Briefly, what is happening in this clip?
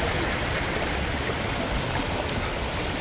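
Small sea waves washing and lapping against black basalt rocks along the shore, a steady, even wash of water with a low rumble underneath.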